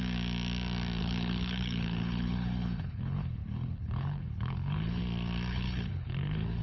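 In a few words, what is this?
ATV engine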